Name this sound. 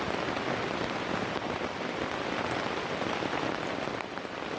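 rain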